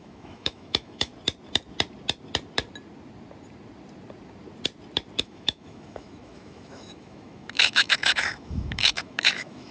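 An antler tool working the edge of a large flint preform: a run of light, sharp clicks about four a second, a shorter run of four more, then a quick scraping flurry and one last sharper click near the end.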